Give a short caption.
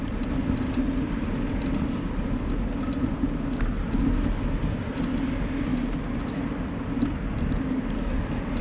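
A bicycle riding along a paved trail, with steady tyre and drivetrain hum and wind on the microphone.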